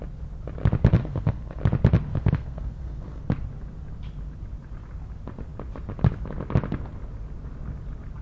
Pergola, Malvern, UK - Distant Fireworks
A distant fireworks display echoes across the shallow valley towards the Severn. A bird flies through the garden.
Recorded with a MixPre 6 II and 2 Sennheiser MKH 8020s propped up on a kitchen chair under the roof of the pergola for protection.
West Midlands, England, United Kingdom, 28 August 2021